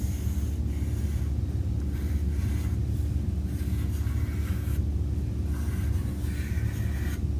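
Wooden pencil scratching across paper in a run of separate drawing strokes with short pauses between them, over a steady low hum.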